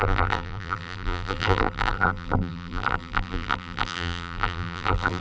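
Irregular clicks, knocks and rubbing from a handheld action camera being moved about, over a steady low rumble.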